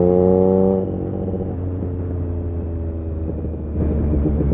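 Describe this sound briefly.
Triumph Street Triple RS 765's inline three-cylinder engine through an SC Project S1 exhaust, recorded on board while riding. Its pitch rises and falls as the throttle is opened and eased off.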